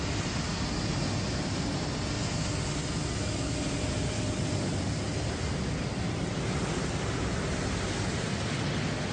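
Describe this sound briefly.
Steady, dense noise of wood-processing machinery running, such as a wood crusher and a rotary drum dryer with its burner fan.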